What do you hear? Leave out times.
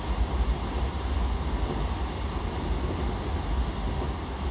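JR East E233-7000 series electric train heard from inside a passenger car while running steadily between stations: a continuous deep rumble of wheels on rail and car-body noise, with a faint steady whine above it.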